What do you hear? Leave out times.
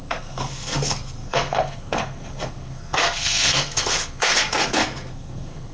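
Trading cards and packaging being handled on a glass counter: scattered clicks, taps and short rustles.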